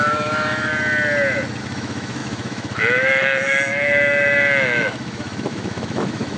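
Calf bawling in distress as it is held down: three long, drawn-out calls of a second and a half to two seconds each, the third starting near the end.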